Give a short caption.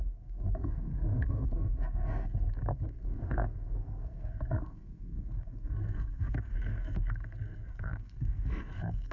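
Underwater sound picked up through a camera's waterproof housing: a steady low rumble of moving water with many scattered clicks and knocks from the diver handling the speargun and its line.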